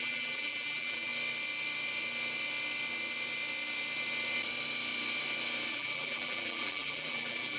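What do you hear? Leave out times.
Belt grinder running with a steady whine, a steel chef's knife blade held against the belt to grind back its bevel.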